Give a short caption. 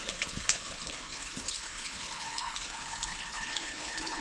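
Steady hiss of running and dripping water, with many small drips and taps scattered through it.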